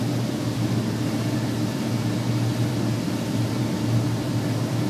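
Flattening rolling mill running with a steady machine hum.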